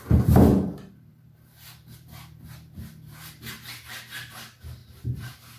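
Paintbrush scrubbing primer onto the cotton-canvas edges of a wooden board in quick back-and-forth strokes, about three a second. A heavy thump about half a second in as the board is moved, and a lighter one a little after five seconds.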